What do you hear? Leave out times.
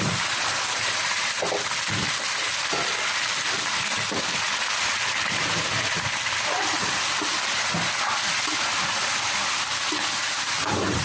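Raw chicken pieces frying in hot oil in a metal wok, a steady sizzle, with scattered knocks and scrapes of a metal spatula against the pan as the chicken is stirred.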